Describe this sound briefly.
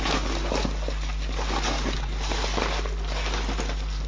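Rustling of a nylon skate bag and light knocks of quad roller skates being lifted out and handled, with small scattered clicks, over a steady low hum.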